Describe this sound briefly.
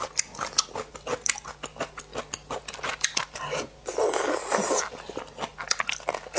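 Close-miked eating sounds of spicy braised beef bone marrow: chewing and biting with many small mouth clicks, broken by several louder, longer bursts as the marrow is sucked from the bone sections.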